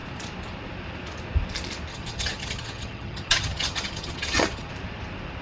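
The foil wrapper of a Panini Prizm trading-card pack crinkling and tearing open in the hands. It sounds as a run of sharp crackles beginning about one and a half seconds in, loudest around three seconds in.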